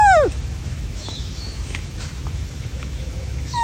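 Baby macaque giving two falling coo calls, each about half a second long, one at the start and one near the end, each sliding down in pitch. This is the contact call an infant macaque makes when it is apart from its mother.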